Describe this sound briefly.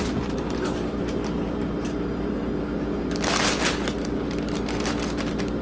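Plastic air-pillow packing (bubble wrap) crinkling, crackling and popping as a dog bites and tugs at it.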